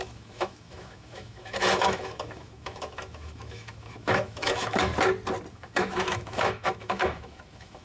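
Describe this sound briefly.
Handling sounds of a copper water distribution unit being bent by hand and set back against a stone fountain face.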